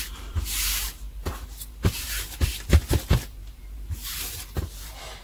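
Hands smoothing and pressing fabric flat on a cutting mat: a few swishing rubs of cloth, and a cluster of soft low thumps midway as the fabric is patted and handled.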